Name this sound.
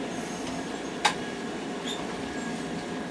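tram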